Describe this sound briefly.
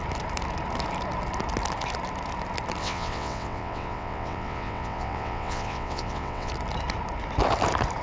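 Strong blizzard wind buffeting the camera microphone: a steady low rumble and rushing noise with many crackles and clicks.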